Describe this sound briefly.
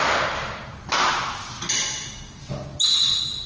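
Metal window grill clanking against the window frame as it is handled and fitted.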